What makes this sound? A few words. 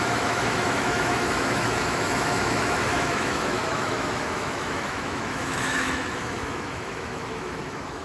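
car wash dryer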